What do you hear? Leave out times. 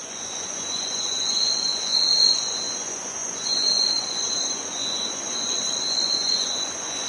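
Insects chirping.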